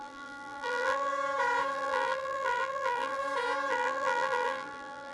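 Handheld noisemaker horns blown in a crowd of marchers: one horn holds a long steady low note while a second one toots back and forth between two higher notes from about half a second in until near the end.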